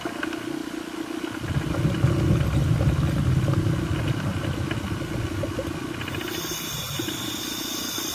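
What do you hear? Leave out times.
Scuba diver breathing through a regulator underwater.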